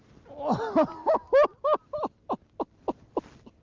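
A man laughing: a run of about ten short "ha" pulses starting about half a second in and fading over two seconds.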